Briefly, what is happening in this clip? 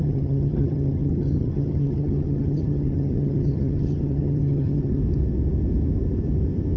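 Steady low rumble of an Airbus airliner in flight, heard inside the cabin at a window seat over the wing: engine and airflow noise with a faint steady whine on top.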